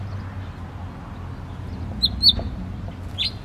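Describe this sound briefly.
Small birds chirping: scattered single sharp chirps.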